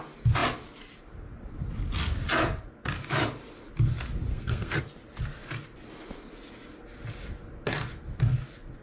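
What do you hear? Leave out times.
A small hand trowel scraping and spreading mortar on a shower wall, blade against the wall, in irregular strokes.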